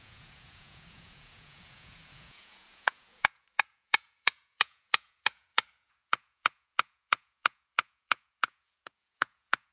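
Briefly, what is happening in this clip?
Wooden mallet driving a sharpened wooden stake into the ground.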